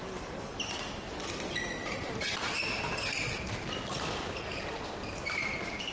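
Badminton rally: a racket strikes the shuttlecock with a sharp crack about two and a half seconds in and again a second and a half later. Short high squeaks of court shoes on the floor come and go around the hits.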